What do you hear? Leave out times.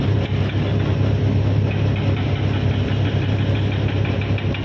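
Diesel engines of large hydraulic excavators running as they dig and load dump trucks.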